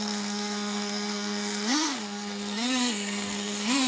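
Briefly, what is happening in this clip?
Traxxas Jato 3.3 radio-controlled truck's two-stroke nitro engine idling and revving over and over, its pitch swooping up and falling back as the truck accelerates and slows.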